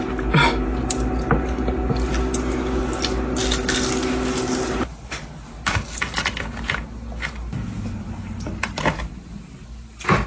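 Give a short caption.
Eating crispy baked chicken wings: chewing and biting, with scattered small clicks and crunches.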